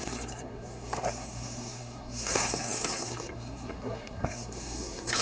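A taster aerating a mouthful of red wine: two long hissing slurps of air drawn through the wine, at the start and about two seconds in, with small wet swishing sounds between. Near the end the wine is spat into a stainless steel spit cup.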